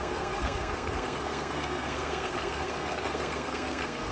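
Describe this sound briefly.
String beans simmering in adobo sauce in a wok.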